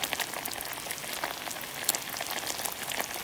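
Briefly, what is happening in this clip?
Wineberry jam at a rolling boil in a saucepan.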